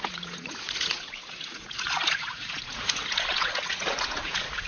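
Shallow water and mud trickling and sloshing as a hooked metal probe on a long stick is worked into the mud to search for crabs, with small scattered clicks and scrapes.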